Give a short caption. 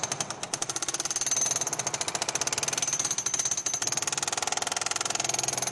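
Hydraulic breaker on a remote-controlled demolition machine hammering a reinforced concrete wall.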